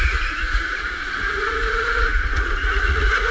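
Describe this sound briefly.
Electric indoor go-kart running at speed, its motor whine rising slowly in pitch as the kart accelerates out of a corner onto the straight. Wind rumbles on the onboard microphone, with a few faint clicks.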